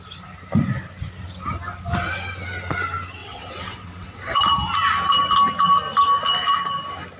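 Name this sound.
animal call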